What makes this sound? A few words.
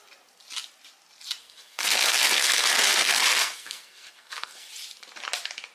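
plastic bag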